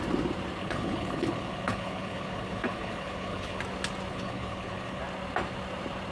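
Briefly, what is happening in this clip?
Sledgehammer blows on a freshly poured thermite rail weld, knocking away the excess metal.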